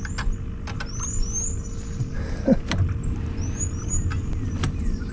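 Rod-and-reel handling noise while a hooked bowfin is fought in: scattered sharp clicks over a low rumble and a faint steady hum. Short high chirps come in pairs several times.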